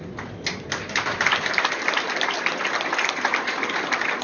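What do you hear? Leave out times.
Audience applauding.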